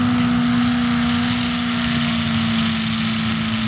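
Off-road vehicle engine running steadily, an even drone that sinks slightly in pitch, over a noisy rush.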